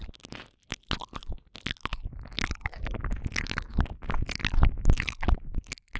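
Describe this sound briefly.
Close-up wet mouth sounds: lips and tongue smacking and clicking quickly and irregularly right against a binaural microphone ('ear eating').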